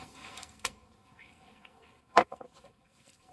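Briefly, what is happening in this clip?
Handling noises from work at a car's oil sump drain plug over a metal drain pan.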